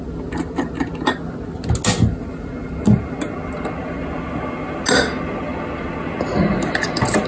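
Scattered small clicks and taps of test probes and leads being handled and connected to a metal-cased power resistor, with the sharpest click about five seconds in.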